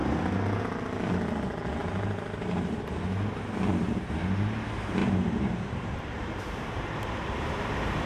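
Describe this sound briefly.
Semi trucks' diesel engines running.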